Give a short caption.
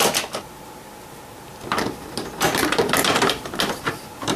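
Hard plastic toy track pieces and launcher parts clattering and clicking as they are packed into a plastic storage crate and its sides folded shut. Irregular bursts of rattling.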